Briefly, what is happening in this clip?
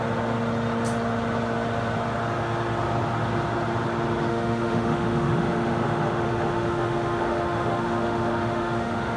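Hydraulic power unit of a 500-ton scrap metal baler running steadily: an even machine hum with a whine of several held tones.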